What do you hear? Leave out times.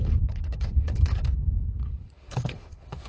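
Fishing tackle being handled: a run of light, irregular clicks and rattles over a low rumble.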